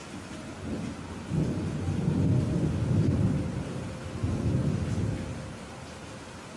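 Thunderstorm: steady rain hissing, with a long roll of thunder that swells about half a second in, rumbles for several seconds and dies away near five and a half seconds in.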